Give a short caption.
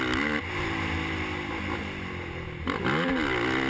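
Suzuki LTR450 quad's single-cylinder four-stroke engine being ridden hard.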